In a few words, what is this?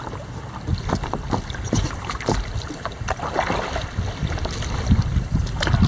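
water lapping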